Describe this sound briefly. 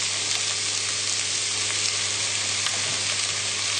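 Mushrooms, onion, carrots and garlic sizzling steadily in butter and oil in an enamelled cast-iron casserole pot, with scattered small crackles. A steady low hum runs underneath.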